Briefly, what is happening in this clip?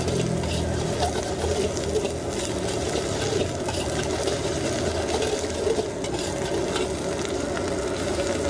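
Flat metal spatula scraping and stirring egg and petai beans frying in a metal wok, with steady sizzling.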